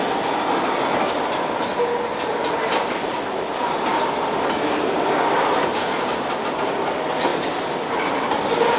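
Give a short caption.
Covered hopper cars of a freight train rolling past: a steady rumble and clatter of wheels on rail, with a few sharp clicks over rail joints and the track creaking under the cars.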